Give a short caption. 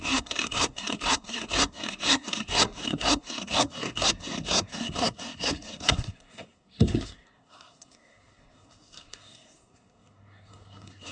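A hand saw cutting through branch wood in quick, even back-and-forth strokes, in two spells with a pause between them.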